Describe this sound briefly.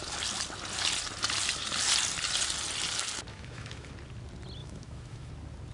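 Boiled eggs frying in hot oil in a pan: a steady sizzle full of quick spattering pops.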